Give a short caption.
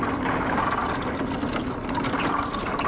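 A refrigerator being wheeled on a hand truck across concrete and pavement.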